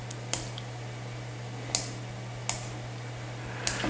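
About five faint computer mouse clicks, spread unevenly, over near silence with a low steady hum.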